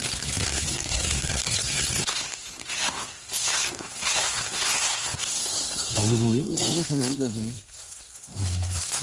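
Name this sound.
grass fire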